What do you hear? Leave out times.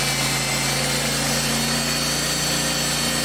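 Gas engine of a Hud-Son HFE-36 portable band sawmill running and driving the band blade through a log.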